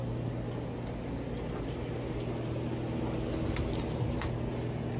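Steady low electrical hum of a store's refrigerated beverage coolers and deli display case, with two light clicks about four seconds in.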